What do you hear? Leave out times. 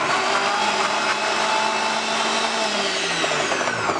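Electric blender puréeing halved strawberries.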